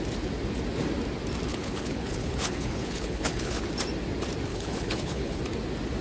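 Steady low rumble of warehouse packing-line machinery, with short crinkles and clicks of brown paper mailer bags being filled and folded by hand scattered through it.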